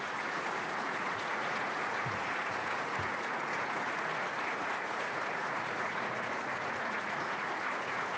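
A large audience applauding, the clapping swelling in at the start and then holding steady.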